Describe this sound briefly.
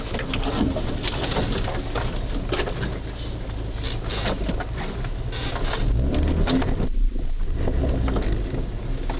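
Mercedes 230GE's four-cylinder petrol engine running at low speed off-road, heard from inside the cab, with frequent sharp knocks and rattles and branches brushing against the body.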